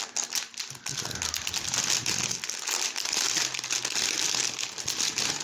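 Clear plastic bag crinkling and rustling as hands work it open and pull out the pads packed inside.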